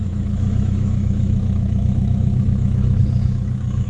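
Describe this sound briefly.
Mitsubishi Triton pickup's engine running at low revs while crawling over dirt mounds in four-wheel drive.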